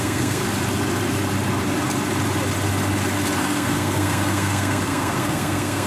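Kubota DC-70 Plus rice combine harvester running steadily as it cuts and threshes, a constant diesel engine drone with a strong low hum.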